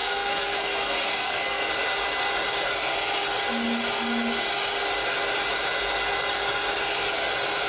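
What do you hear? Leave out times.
Handheld craft heat tool (embossing heat gun) running steadily with a fan whine while blowing hot air to dry texture paste.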